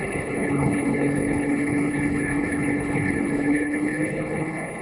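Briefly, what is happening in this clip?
Porsche 911 GT3 Cup race car's flat-six engine at racing speed, heard from inside the cockpit: the pitch climbs and drops in steps with each gear change.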